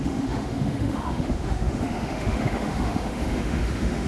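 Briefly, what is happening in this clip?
Street traffic: a steady low rumble of vehicles.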